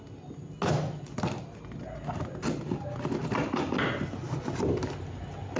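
Knife blade cutting through packing tape and the seams of a cardboard shipping box: a string of irregular scrapes and sharp clicks starting about a second in.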